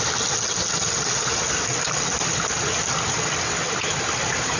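Insects calling in a steady, high-pitched drone over a faint hiss like running water, with a few soft clicks.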